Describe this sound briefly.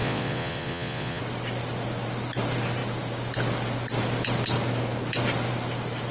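Computer mouse buttons clicking.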